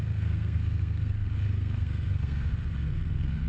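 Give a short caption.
Motorcycle engine running under way, with wind and road noise; the engine note shifts pitch a few times as the bike changes speed.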